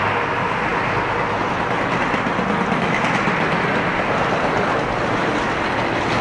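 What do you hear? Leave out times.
Night-time city street noise: a steady wash of road traffic heard from an elevated walkway.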